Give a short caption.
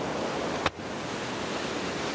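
Aerial fireworks shells bursting in a continual series of sharp bangs, often several close together, over a steady rushing noise.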